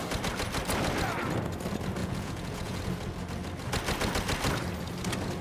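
Automatic gunfire: rapid strings of submachine-gun shots, a dense burst in the first second or so and another about four seconds in.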